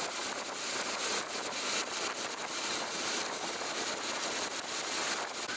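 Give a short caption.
Heavy wind rushing over the action camera's microphone on a moving Suzuki V-Strom 650 motorcycle, with the bike's V-twin engine running underneath. The engine note shifts in steps as the speed changes.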